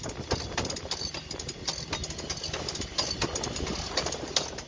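Cruising boat's engine running under way with a steady low hum, overlaid by frequent irregular clicks and knocks.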